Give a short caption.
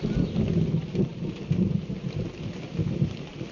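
Heavy rain falling steadily on a tin roof, a tarp awning and a wet road.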